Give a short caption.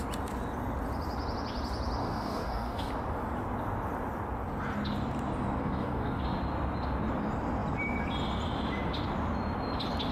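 Female bald eagle calling.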